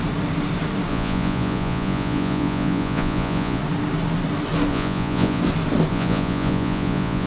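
A steady low machine hum, with faint rustling and soft ticks from a plush toy being handled, thickest about five to six seconds in.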